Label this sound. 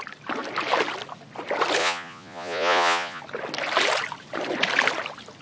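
water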